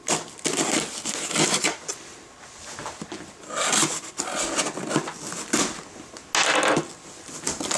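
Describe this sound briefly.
Knife cutting through packing tape on a cardboard shipping box, with tape tearing and cardboard scraping and rustling in irregular bursts and a few sharp clicks.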